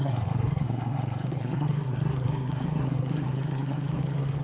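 A motor vehicle's engine running steadily, heard close up, as a low even hum.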